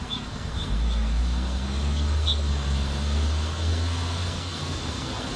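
Low engine rumble of a passing motor vehicle, swelling about half a second in and fading near the end. A few short, high bird chirps come over it in the first half.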